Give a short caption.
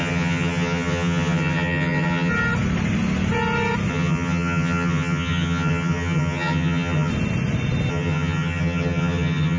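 Street traffic of motorcycles and scooters running through a flooded road.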